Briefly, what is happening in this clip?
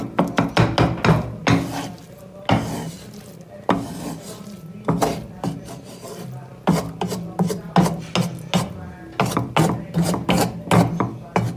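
Wooden spatula scraping and turning fried rice around a wok, in repeated irregular strokes as the rice is stir-fried and mixed.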